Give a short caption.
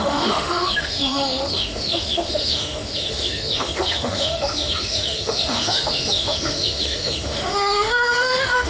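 Chickens clucking as they forage.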